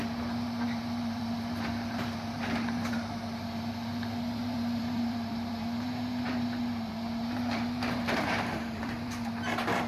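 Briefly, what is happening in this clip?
Heavy equipment diesel engine running steadily.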